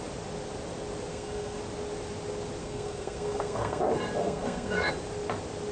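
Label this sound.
stepper motor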